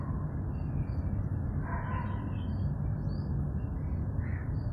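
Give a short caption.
Birds chirping here and there over a steady low outdoor rumble.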